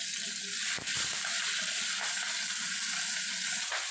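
Yellow grouper deep-frying in hot oil: a steady sizzle and crackle, with one short knock about a second in.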